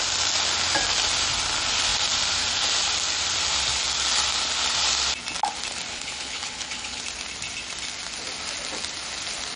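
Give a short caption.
Sliced onions sizzling in hot olive oil in a stainless steel pan while being stirred with a wooden spatula.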